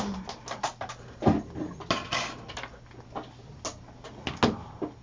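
Irregular clicks, taps and knocks of things being handled and set down near open studio microphones, with a couple of duller thumps about one and a half and five seconds in.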